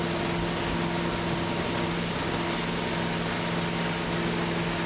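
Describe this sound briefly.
Tow boat's engine running at a steady cruising pace, its even hum under a constant rush of wind and churning water.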